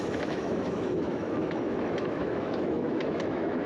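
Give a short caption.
Tourist train running: a steady rumble of rolling wheels with scattered clicks and rattles.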